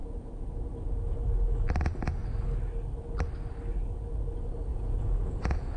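Ride noise inside a moving Amtrak Texas Eagle passenger car: a steady low rumble with a faint steady hum. Sharp clicks break through it: a quick cluster of three about two seconds in, another about a second later, and one more near the end.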